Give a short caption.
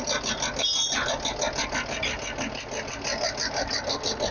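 6 DCM tobacco leaf cutting machine running.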